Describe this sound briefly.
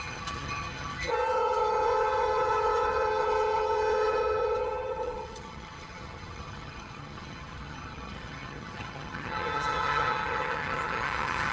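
Diesel locomotive air horn sounding a chord of several notes.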